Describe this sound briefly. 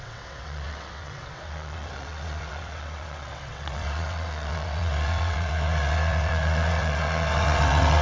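Quad bike (ATV) engine working under throttle as it climbs a snow-covered trail.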